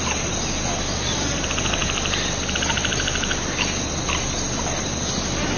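Insects chirring in the wild: a steady high-pitched drone, with a few short runs of rapid pulsing trills.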